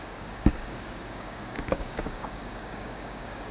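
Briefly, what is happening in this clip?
Typing on a computer keyboard: single keystrokes and short runs of taps with pauses between.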